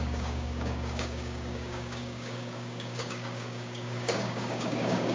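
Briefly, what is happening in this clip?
Vitamin-bottling line machinery, a rotary bottle table and a SureKap capping machine, running. There is a steady machine hum with irregular sharp clicks and clatter of plastic bottles.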